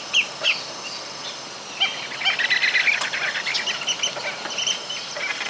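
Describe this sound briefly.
Black-necked stilt calling.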